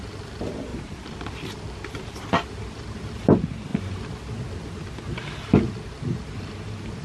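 Books being handled at a desk: a few short knocks and taps as a book is taken from a stack and held up. The loudest knock comes about three seconds in and another about five and a half seconds in, with light rustling between.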